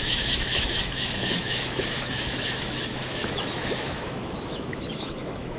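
Spinning reel being cranked to retrieve line: a steady whir with fast, even ticking from the turning rotor. It stops about four seconds in.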